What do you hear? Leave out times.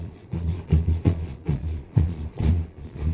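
Plastic water bottles and their clear plastic wrapping being handled and pressed, giving a dense, irregular run of rubbing, scraping and light knocks.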